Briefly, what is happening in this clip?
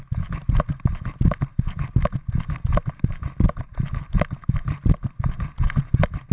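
Quick, regular thumps of footsteps and camera jostling as a camera is carried along a path on foot, with a faint steady whine underneath.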